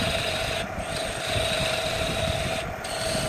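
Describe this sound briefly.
A hand-held turning tool cutting into spinning wood on a wood lathe: a continuous rasping scrape, broken by many brief breaks in the cut.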